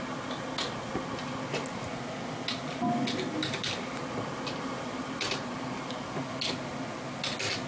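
Computer keyboard keys pressed one at a time in slow, uneven clicks as a short chat message is typed, with a couple of louder key presses near the end.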